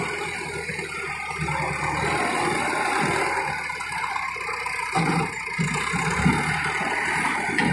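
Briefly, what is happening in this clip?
Farm tractor diesel engines running.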